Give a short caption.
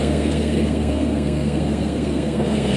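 A four-wheel drive's engine running under load while driving off-road, heard close up from a camera mounted low on the vehicle's side. It starts abruptly a moment in, holds a steady pitch.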